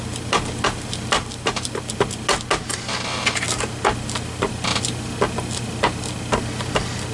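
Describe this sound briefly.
Small ink pad being dabbed over and over onto a stamp mounted on a clear acrylic stamping platform.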